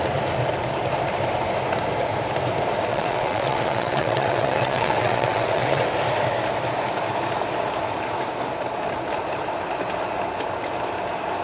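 Model passenger train rolling along the layout's track: a steady rumble with faint clicks, slowly fading in the second half as the coaches draw away.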